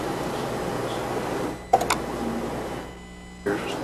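Microphone room noise with a faint murmur and two sharp clicks about two seconds in, then another click near the end. The background cuts out for about half a second after three seconds.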